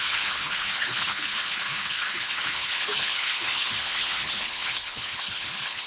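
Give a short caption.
Raw boneless chicken pieces sizzling loudly in hot ghee in a metal karahi as they are stirred with a spatula.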